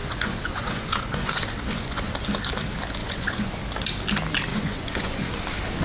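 Pug biting and chewing a raw carrot held out by hand: faint, irregular crunching and clicks as its teeth work the carrot.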